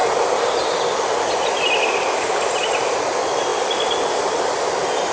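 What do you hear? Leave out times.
Steady outdoor background noise, with faint short high chirps and ticks scattered over it.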